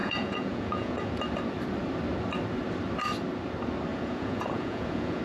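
Light metallic clinks and taps from a machined aluminum part being handled and turned over in the hands, scattered irregularly, with the loudest tap about three seconds in.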